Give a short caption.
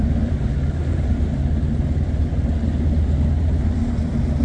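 A fishing boat's outboard motor running steadily at cruising speed, with a constant rush of wind and water over the hull.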